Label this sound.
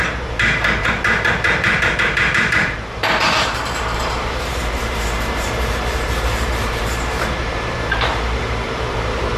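welder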